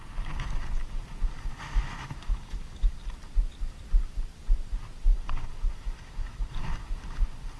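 Irregular low rumbling thumps of wind and handling on an action camera's microphone, with a few faint short rustles and taps.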